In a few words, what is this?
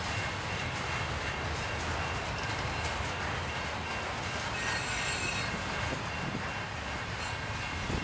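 freight train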